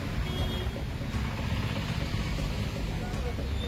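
Steady road traffic noise, a constant low rumble of passing vehicles.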